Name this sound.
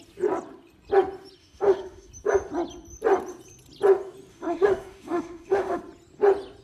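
dog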